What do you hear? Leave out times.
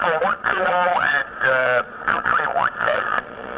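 FDNY two-way radio traffic: tinny, narrow-band voices in back-to-back transmissions, each cut off abruptly between messages.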